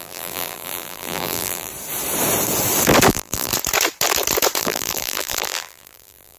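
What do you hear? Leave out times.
Matchsticks burning with a low hissing rumble.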